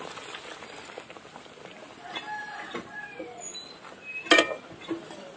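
A puri deep-frying in hot oil in a kadai, the oil sizzling and bubbling steadily. A hen clucks a few times a little after one and a half seconds in, and a single sharp clack comes about three-quarters of the way through.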